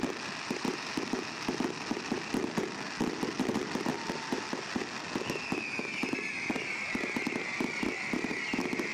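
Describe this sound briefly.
Fireworks display finale: a dense, unbroken barrage of rapid bangs and crackling from many shells and crackling stars going off together.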